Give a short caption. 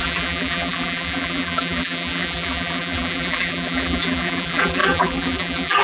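Mixed vegetables (pumpkin, bitter melon, okra, green beans and freshly added eggplant) sizzling in hot oil in a pan while being stirred.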